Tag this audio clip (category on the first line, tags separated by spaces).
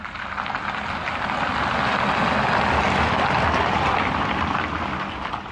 Sound effects > Vehicles
driving electric vehicle